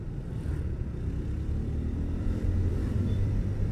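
Motorcycle engine running while riding and picking up speed, its pitch rising gently through the middle, over a steady rush of wind and road noise.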